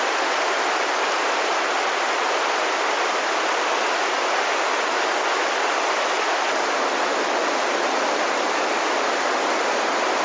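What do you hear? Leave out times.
Whitewater rushing steadily over a river standing wave, an even hiss-like rush of water with little deep rumble.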